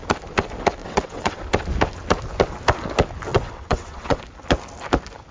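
A steady, fast beat of sharp thumps, about three to four a second: a gloved fist beating on a chest through a suede jacket.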